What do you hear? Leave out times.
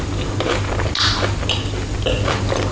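Close-up mouth sounds of someone biting into and chewing a Burger King cheese meltdown burger: soft bites with scattered crunches and wet chewing.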